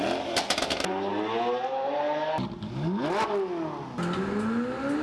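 Supercar engines accelerating hard in several short cuts, the pitch climbing through the revs each time, with a quick rev blip in the middle. A burst of sharp exhaust crackles comes about half a second in.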